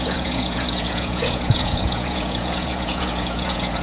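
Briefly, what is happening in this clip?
Aquarium filter and aeration running: a steady trickle and bubble of water, with a low mechanical hum underneath.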